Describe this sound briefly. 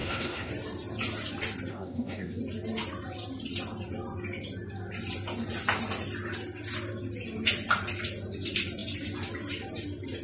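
Overhead shower spray running, water hissing and splashing onto a person and the floor of a small shower stall.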